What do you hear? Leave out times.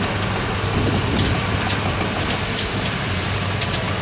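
Heavy diesel earthmoving machinery running steadily, with scattered metallic clanks and rattles.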